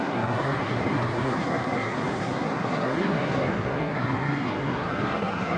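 Steady rushing noise of a spinning chair swing ride, heard from one of its seats: air rushing past the microphone over the constant din of a busy amusement hall, with faint voices in it.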